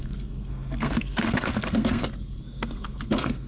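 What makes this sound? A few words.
water splashing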